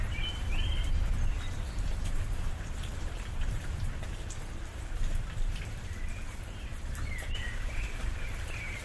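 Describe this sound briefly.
Steady rain falling on a roof, with scattered individual drops and a low rumble underneath.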